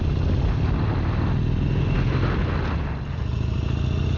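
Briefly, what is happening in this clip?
Harley-Davidson Sportster Seventy-Two's 1200 cc air-cooled V-twin running while riding, heard close to the engine, with wind and road noise.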